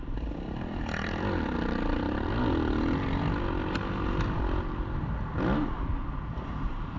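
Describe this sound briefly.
Motocross dirt bike engine heard from on board, revving up and down continuously through a lap of the track. A few sharp clatters sound as the bike goes over bumps.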